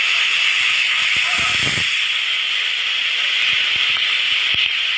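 Typhoon wind and driving rain making a steady, loud hiss, with a brief low rumble about one and a half seconds in.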